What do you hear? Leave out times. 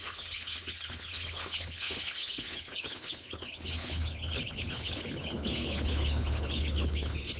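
A box full of day-old broiler chicks peeping constantly, many short high chirps overlapping.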